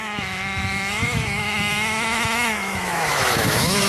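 1/10-scale nitro RC buggy's small two-stroke glow engine buzzing, its pitch rising and falling with the throttle. It gets louder near the end as the buggy comes close.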